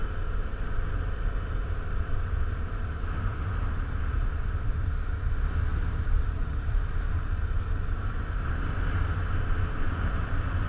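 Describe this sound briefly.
Motorcycle riding along a gravel track, heard from a camera mounted on the moving bike: a steady engine drone under heavy wind rumble on the microphone.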